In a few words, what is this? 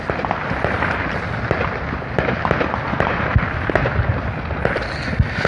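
fireworks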